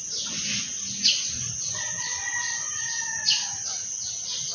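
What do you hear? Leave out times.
Birds chirping over a steady high-pitched insect drone.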